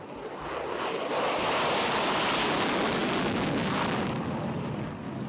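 F-16 fighter jet taking off on afterburner: a loud rushing jet-engine noise that swells over the first second or two, holds, then eases and cuts off suddenly near the end.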